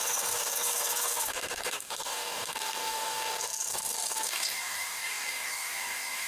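Hand work on a walnut tray: rasping, scraping strokes of wood being worked by hand, including a quick run of short strokes and a brighter hiss about three and a half seconds in. A faint steady whine sits behind and changes pitch twice.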